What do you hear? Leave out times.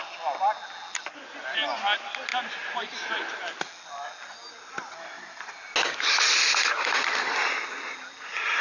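Voices of cricketers and onlookers talking at a distance.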